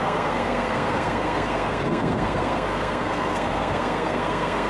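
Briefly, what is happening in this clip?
Diesel engine of a Volvo crane truck running steadily while it powers the truck-mounted crane's hydraulics lifting a concrete slab, with a steady high whine over the engine and a few brief swells in loudness.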